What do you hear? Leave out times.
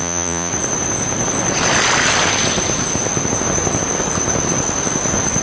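Insects trilling at dusk in one steady high tone.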